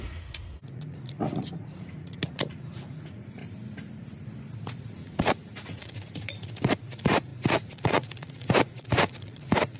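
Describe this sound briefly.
Flint spark striker clicked and scraped again and again, about twenty times, at the nozzle of a hand-held Bernzomatic propane torch, with gas hissing faintly from the open valve.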